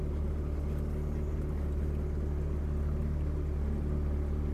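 Small boat's outboard motor running steadily underway, a constant low drone with a steady hum above it.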